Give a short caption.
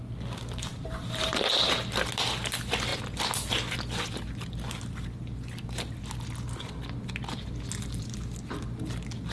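Clear pink glitter slime being stretched and squeezed by hand, making crackling, popping clicks.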